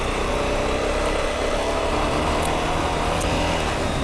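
Motorcycle engine running steadily while riding on a rough, broken mountain road, with a low rumble underneath and a couple of brief sharp ticks in the middle.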